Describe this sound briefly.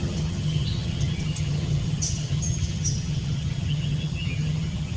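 Forest birds give short, scattered chirps and calls over a steady low rumble.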